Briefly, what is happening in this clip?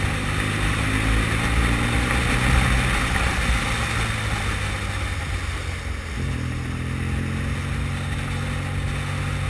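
Motorcycle engine running under way, its pitch sliding down and back up several times with throttle and gear changes, over a steady hiss of wind and tyres on wet tarmac.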